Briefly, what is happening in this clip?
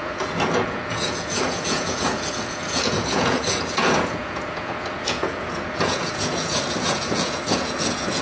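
Steel wire brush scrubbing a welded aluminium plate in runs of quick strokes, with short pauses between runs. A faint steady hum sits underneath.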